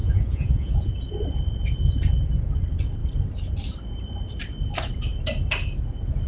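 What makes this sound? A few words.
bird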